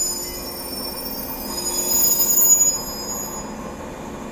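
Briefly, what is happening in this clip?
485-series Resort Yamadori train's wheels squealing high-pitched as it creeps along the track.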